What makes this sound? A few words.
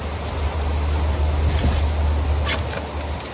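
rumble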